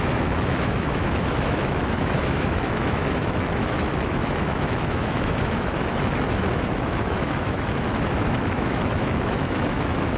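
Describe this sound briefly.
A 2000 hp gas turbine powering a 23-foot jet boat at speed, heard onboard as a loud, steady rush of turbine noise mixed with wind and water.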